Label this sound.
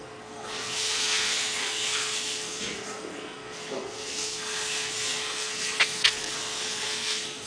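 handling noise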